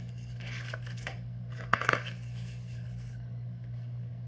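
Handling of a CD album's fold-out paper and plastic package: light rustling, then a short sharp clatter of several quick clicks about two seconds in, over a steady low hum.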